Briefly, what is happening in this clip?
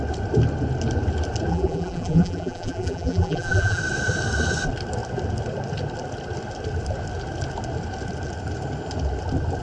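Underwater sound of a scuba diver's breathing: a steady low rumble of water.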